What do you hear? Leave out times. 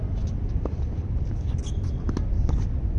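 Tennis rally on a hard court: sharp pops of the ball coming off racket strings and bouncing on the court.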